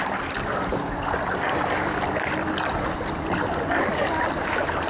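Kayak paddling: the blades dip and pull through choppy water, giving irregular light splashes and drips about twice a second, over a steady wash of small waves against the plastic kayak hull.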